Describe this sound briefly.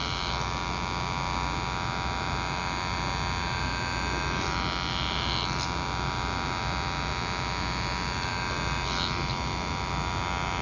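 Electric skin spatula (ultrasonic skin scrubber) running with a faint, steady high-pitched buzz as its metal blade is worked along the side of the nose.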